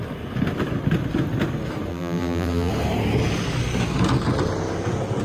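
A motor vehicle passing close by, its engine note rising near the end, with footsteps.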